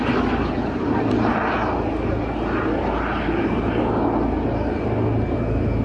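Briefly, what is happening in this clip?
Small jet aircraft passing in flight.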